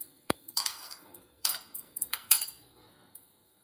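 Perforated steel spoon scraping and clinking against an aluminium kadhai while pushing lumps of solid ghee around the pan. The strokes are short and uneven, with a sharp tap about half a second in and another near the end.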